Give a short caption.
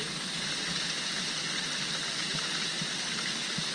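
Water fountain spraying into a pond, a steady splashing hiss, with a few faint clicks over it.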